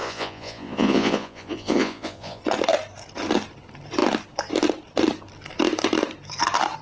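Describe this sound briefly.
Crushed ice being bitten and chewed close to the microphone: rapid, uneven crunching.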